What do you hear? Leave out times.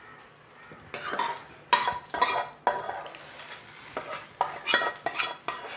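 Metal spatula scraping and clanking against an aluminium kadai as a tempering of mustard seeds, curry leaves and dried red chillies in hot oil is tipped into a clay pot of sambar, with sizzling as the hot oil meets the liquid.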